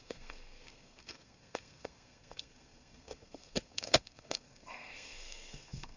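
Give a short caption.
A cardboard parcel being opened by hand: irregular tearing, with crinkling and rustling of paper and sharp clicks in short bursts.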